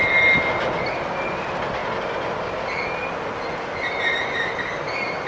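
Empty railroad hopper cars rolling through a curve: a steady rolling rumble of steel wheels on rail, with short high-pitched wheel squeals that come and go several times as the wheel flanges bind on the curved track.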